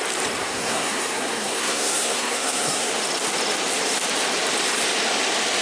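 Steady hiss of wind over the microphone in open grassland, unchanging throughout.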